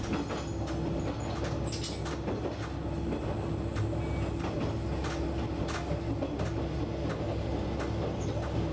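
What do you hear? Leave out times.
Diesel railcar running along the track, a steady engine drone and hum over rail noise, with scattered sharp clicks and knocks from the wheels over rail joints.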